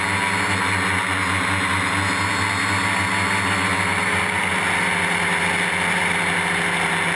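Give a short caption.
Quadcopter's four brushless electric motors and propellers buzzing steadily in flight, heard close up from a camera mounted on the frame. The pitch wavers slightly up and down with throttle changes.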